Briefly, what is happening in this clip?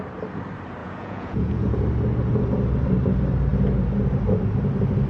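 Engine and modified exhaust of an Audi B9 A4 driving slowly through a parking lot.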